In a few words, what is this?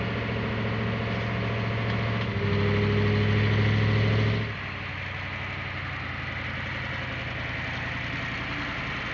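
truck engine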